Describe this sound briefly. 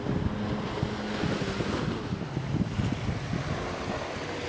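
Jet ski engine running over the sea.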